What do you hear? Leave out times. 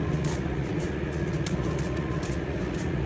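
Steady electrical hum and fan noise from running workshop machines, unchanging throughout.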